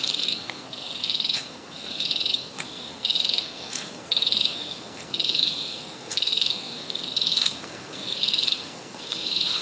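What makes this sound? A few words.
animal call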